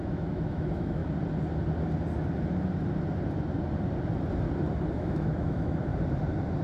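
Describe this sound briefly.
Rubber-tyred MR-73 Montréal Métro train heard from inside the car as it pulls out of a station, a steady low rumble of tyres and running gear that grows a little louder as it gathers speed.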